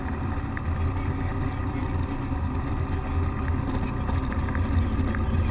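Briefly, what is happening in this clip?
Microlight trike's engine and pusher propeller running steadily.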